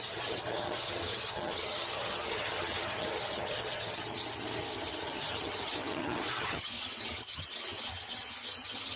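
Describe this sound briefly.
CNC plasma cutter torch cutting steel plate.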